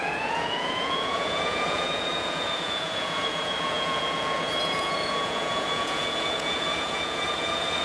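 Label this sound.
diesel locomotive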